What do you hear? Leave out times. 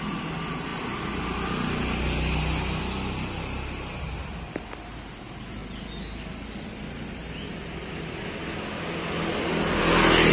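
Street traffic, mostly motorcycles, passing one after another.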